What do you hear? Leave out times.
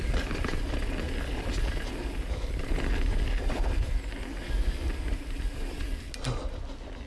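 Mountain bike being ridden fast down a dirt trail, heard from a camera on the rider: wind rumbling on the microphone, tyres rolling over dirt, and the bike's chain and frame rattling over bumps.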